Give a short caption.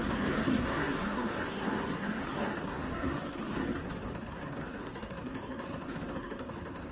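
Weight-driven longcase clock being wound.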